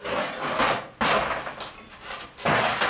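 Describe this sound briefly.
Hammer blows on metal at an irregular pace, struck against a stubborn truck rear-differential carrier on a steel workbench. Between the strikes the heavy cast differential housing is shifted and turned over on the bench, clanking and scraping.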